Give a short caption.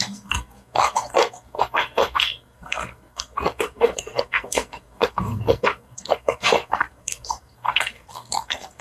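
Close-miked mouth sounds of eating tteokbokki: wet chewing, biting and smacking of chewy rice cakes and vegetables in thick sauce.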